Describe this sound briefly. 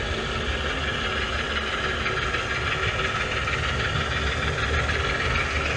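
HO-scale model train running on sectional track past the microphone.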